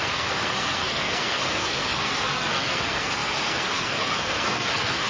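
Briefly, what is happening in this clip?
Steady rain falling, an even sound that holds without a break.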